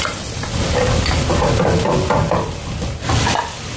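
Diced pork sizzling as it fries in oil in a frying pan, stirred with a wooden spatula that scrapes and taps against the pan several times.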